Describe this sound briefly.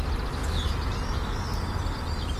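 Small birds chirping and singing in quick repeated calls, over a steady low rumble.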